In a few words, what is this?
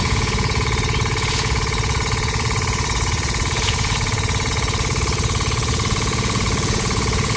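small motor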